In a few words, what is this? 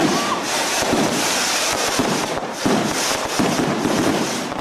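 fireworks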